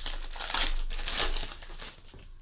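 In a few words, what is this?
foil wrapper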